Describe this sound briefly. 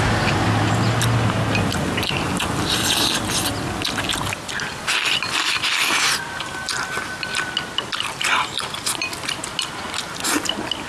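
A person eating rice soaked in braised beef sauce straight from a ceramic bowl, shovelling it in with chopsticks and chewing. Chopsticks click against the bowl in several separate flurries.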